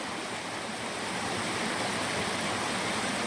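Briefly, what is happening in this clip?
Steady rush of a small woodland waterfall and stream cascades running high after heavy rain, water pouring over rocks.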